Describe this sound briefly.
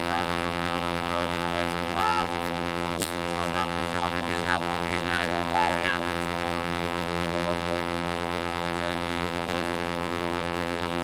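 Scattered distant shouts and calls from players across an open football pitch, over a steady background rush of noise.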